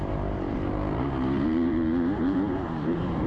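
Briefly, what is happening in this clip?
Husqvarna motocross dirt bike's engine, heard from the rider's helmet, revving up and backing off over and over as the rider accelerates, shifts and slows for corners.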